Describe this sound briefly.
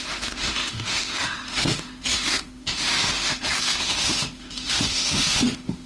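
Plastic bubble wrap crinkling and rustling in irregular bursts as it is handled and pulled open by hand, with a few sharp crackles.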